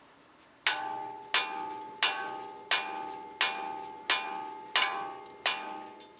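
A small sledgehammer striking a car's steel steering knuckle eight times in a steady rhythm, about one blow every 0.7 seconds, each blow ringing metallically. The blows are shocking the tapered stud of the tie rod end loose from the knuckle.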